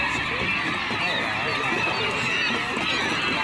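A large flock of gulls calling all at once, a dense, unbroken chorus of overlapping cries from birds feeding on washed-up anchovies.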